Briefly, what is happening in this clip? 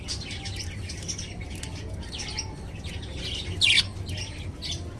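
Budgerigars chirping.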